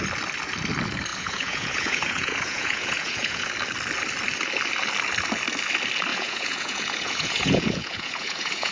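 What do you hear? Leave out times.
Steady splashing and trickling of water close to the microphone, with a few low thumps.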